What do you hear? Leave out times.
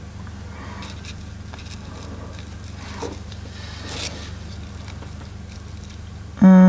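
Soft rustling of satin ribbon and fabric being handled on a foam ornament ball.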